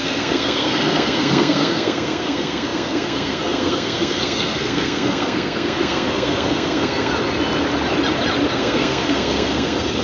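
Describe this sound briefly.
Pencil scratching on paper in short drawing strokes.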